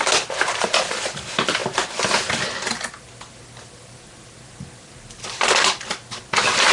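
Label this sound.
paper bag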